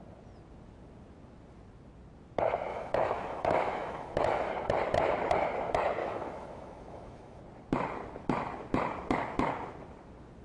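Shotguns firing at a passing duck. About ten shots come in a quick, overlapping run, then after a short pause five more follow about half a second apart. Each shot rolls off in an echo across the marsh.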